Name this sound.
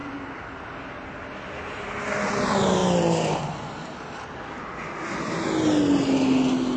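car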